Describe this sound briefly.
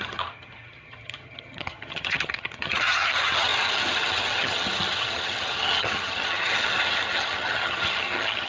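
Marinated beef tapa frying in hot oil in a stainless steel pan. A few knocks come first.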